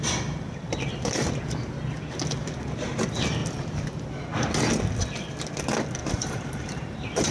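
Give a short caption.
A knife cutting the packing tape on a stiff cardboard shipping tube, with the cardboard being handled: irregular sharp crackles, scrapes and taps, a dozen or so spread out with pauses between them.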